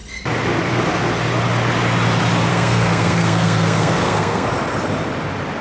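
Road traffic: a motor vehicle's engine running close with a steady low hum over road noise. The sound cuts in abruptly about half a second in, and the engine hum fades out about four seconds in while the road noise goes on.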